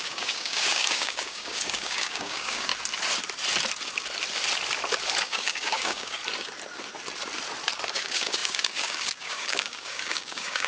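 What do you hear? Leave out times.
Goats tearing and chewing jackfruit leaves close up: a continuous crackling rustle and crunch of leaves and stems.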